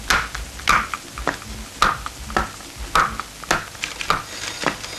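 Footsteps on a hard floor, evenly paced at about two steps a second, each a sharp tap.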